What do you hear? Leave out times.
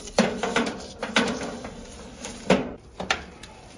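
Metal clatter and a run of sharp knocks as a pizza on baking paper is put into a Moulinex countertop toaster oven and its wire rack and door are handled.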